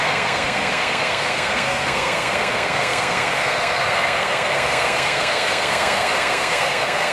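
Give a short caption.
Airbus A380's four jet engines running at taxi thrust as the airliner taxis close by.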